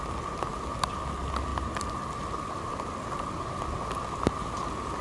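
Steady background hiss with a faint constant tone and scattered light ticks, like drips.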